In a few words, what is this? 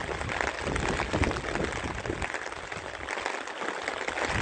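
rain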